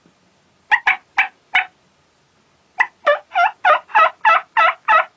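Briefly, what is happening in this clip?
Wild turkey yelping: one short yelp, a group of three.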